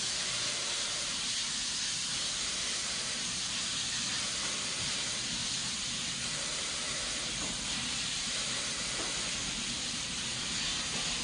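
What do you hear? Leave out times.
Compressed air hissing steadily from a hand-held air lance, blowing leftover powder off the booth walls during a powder-coating colour change.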